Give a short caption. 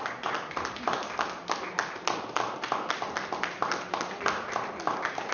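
Small audience applauding, many separate hand claps at a steady level.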